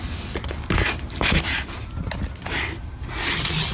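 Hands handling a shrink-wrapped cardboard box: a few sharp taps and clicks, with soft rustling of the plastic wrap in between.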